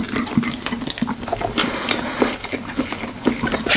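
A person chewing a mouthful of instant noodles, with faint, irregular wet mouth clicks and a few sharper clicks near the end.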